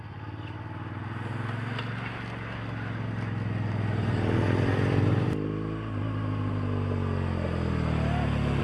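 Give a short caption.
Motorcycle engine running as the bike rolls slowly toward the microphone, growing louder.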